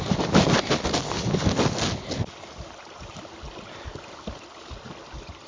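Wind buffeting the microphone outdoors, heavy and gusty for the first two and a half seconds, then dropping to a much lighter rumble.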